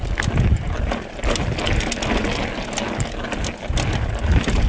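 Trek Remedy 8 mountain bike rolling down over bare rock: the tyres rumble on the stone in a way that sounds as if they are flat, with frequent sharp clicks and knocks as the bike rattles over bumps. Low wind rumble on the helmet-mounted microphone runs under it.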